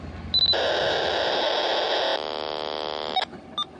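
Railroad scanner radio: a short beep, then a loud burst of static for about a second and a half, followed by a buzzing data tone that cuts off suddenly with a click and a couple of short beeps.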